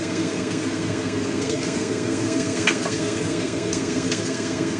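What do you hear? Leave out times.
Metal ladle and spatula scraping and clinking irregularly against a wok while meat pieces sizzle in it, over a steady low hum.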